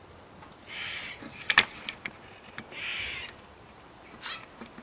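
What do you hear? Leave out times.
Steller's jays calling.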